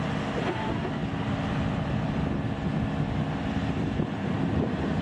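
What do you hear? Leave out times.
Excavator-mounted vibratory hammer working a steel sheet pile, with the excavator's engine: a loud, steady mechanical drone with a constant hum.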